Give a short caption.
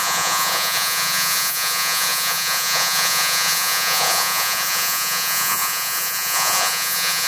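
Gas torch flame running turned up high, a steady loud hiss, melting platinum in a ceramic crucible.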